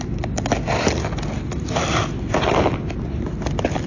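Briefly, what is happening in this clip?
Cardboard shipping box being opened by hand: packing tape torn and the flaps bent back and scraped, making irregular rustles, crinkles and sharp clicks.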